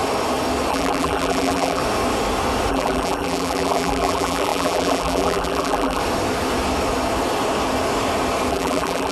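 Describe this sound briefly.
Steady jet turbine noise: a constant roar with a high, thin whine on top, unchanging throughout.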